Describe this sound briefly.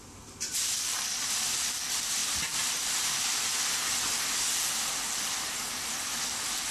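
Hot oil in a large iron kadai sizzling.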